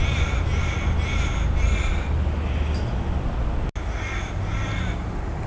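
A crow cawing: about five harsh caws in quick succession, then two more a couple of seconds later, over a steady low rumble.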